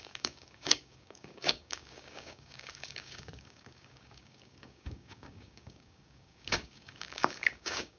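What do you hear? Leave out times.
Hands stretching, squeezing and poking glossy slime studded with small beads.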